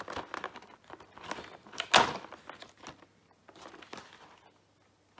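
Cardboard door of a Kinder advent calendar being pushed in and torn open, with crinkling of cardboard and foil around the wrapped chocolate egg inside. A string of short crackles, with one sharp crack about two seconds in as the loudest sound.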